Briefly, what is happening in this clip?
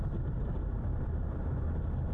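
Steady engine hum and tyre and road noise inside the cabin of a moving car.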